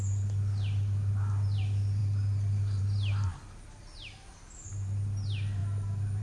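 A loud, steady low hum that runs for about three and a half seconds, stops for about a second and a half and starts again, under a bird's short high chirp falling in pitch and repeated about once a second.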